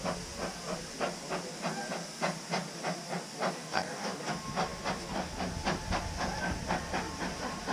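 2 ft gauge steam locomotive puffing as it pulls away: even exhaust beats about three a second over a steady hiss of steam, fading near the end.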